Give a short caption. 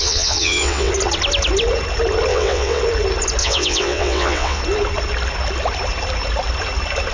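Several birds chirping and trilling over a faint steady background, with two bursts of rapid high calls and short runs of chirps between them.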